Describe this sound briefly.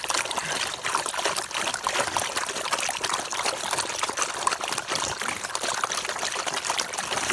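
A pack of beagles lapping water from a shallow pool, their overlapping laps making a continuous wet patter.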